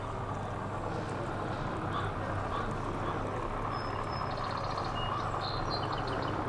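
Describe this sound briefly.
Steady background hubbub of a busy exhibition hall.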